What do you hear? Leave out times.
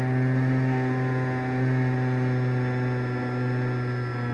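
Electric motor and propeller of an FPV flying wing, heard from a camera on the plane.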